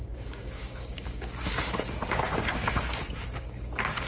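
Paper pages of a picture book rustling as they are handled and turned, with a sharper swish of a page turning about four seconds in.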